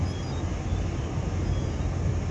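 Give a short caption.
A low, fairly quiet outdoor rumble.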